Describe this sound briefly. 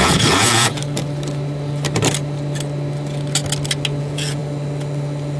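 Cordless drill run in five bursts up into the wooden underside of a camper's floor framing.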